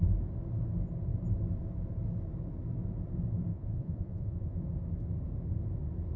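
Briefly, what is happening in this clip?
Maruti Suzuki Baleno driving, heard from inside the cabin.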